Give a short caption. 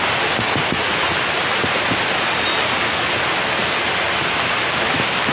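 Steady rain falling.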